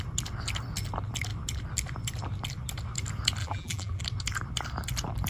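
A Pomeranian lapping milk from a ceramic bowl: a quick, unbroken run of small wet tongue clicks, a few each second.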